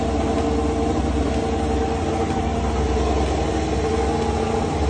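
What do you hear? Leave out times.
A Yamaha YZR-M1 MotoGP bike's inline-four racing engine idling steadily.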